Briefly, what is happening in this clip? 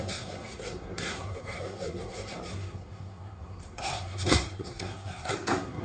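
Metal knife scraping around the edge of a flat round cooking pan, loosening a thin flatbread from its surface, with a few sharp taps and clicks of the blade against the pan.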